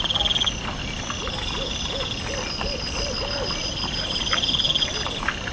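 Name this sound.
insects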